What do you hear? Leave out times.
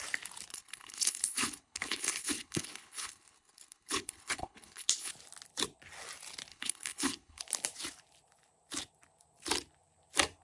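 Thick slime with clay mixed in, pressed, folded and stretched by hand: sticky crackling and tearing squelches as trapped air pockets pop.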